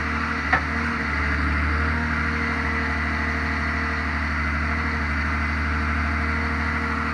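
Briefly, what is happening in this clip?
Forestry forwarder's diesel engine running steadily while its hydraulic log crane works.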